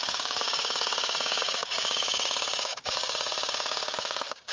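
Airsoft gun firing on full auto: a fast mechanical rattle in four long bursts, with brief breaks about one and a half, two and a half and four seconds in.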